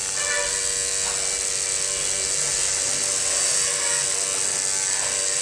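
Electric tattoo machine buzzing steadily as its needle works ink into skin.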